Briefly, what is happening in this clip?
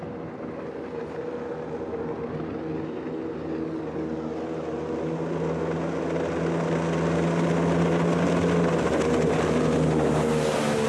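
Jet boat with a 200 hp Mercury Optimax two-stroke V6 running at speed on plane, its steady engine note growing louder as it approaches.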